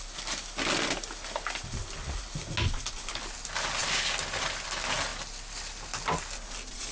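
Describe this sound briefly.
Kitchen handling noises: scattered light knocks and the crinkling of a food package being handled.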